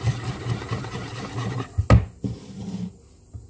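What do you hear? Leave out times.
Wire whisk beating eggs and evaporated milk in a plastic mixing bowl, the whisk ticking quickly against the bowl.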